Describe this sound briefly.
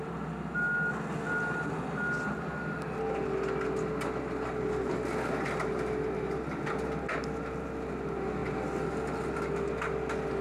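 Excavator running steadily while breaking up demolition debris.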